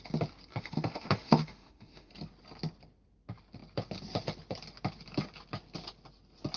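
A spoon stirring runny homemade slime in a clear plastic tub: quick, irregular clicks and squelches, stopping briefly about halfway through.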